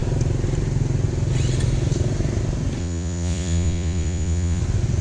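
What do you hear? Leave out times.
Low, steady rumble like a distant engine running.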